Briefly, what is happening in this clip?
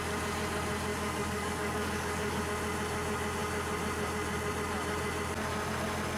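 Kubota DC70G combine harvester running steadily: a constant diesel drone with several steady whining tones from its driven machinery.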